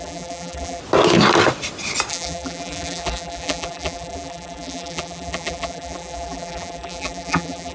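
Handling noise from wooden kitchen utensils and craft supplies on a worktable: a brief loud scrape and rustle about one and a half seconds in, then scattered light clicks and taps, with one sharper click near the end.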